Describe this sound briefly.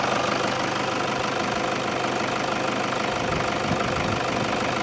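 2005 Toyota Hilux's 3.0-litre four-cylinder turbo diesel running, heard close from the open engine bay.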